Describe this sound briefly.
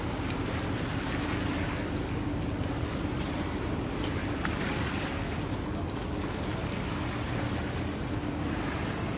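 Steady low drone of a ship's engine under wind and water noise.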